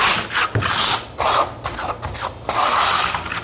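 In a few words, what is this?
trowel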